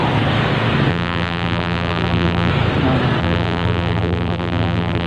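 Steady road-traffic noise heard from a moving vehicle: a low engine hum with road and wind noise.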